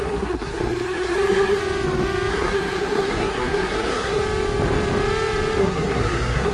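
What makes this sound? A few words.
quadcopter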